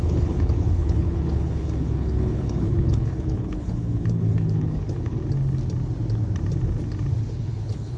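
Car driving, heard from inside the cabin: a steady low engine and road rumble, easing off near the end as the car slows.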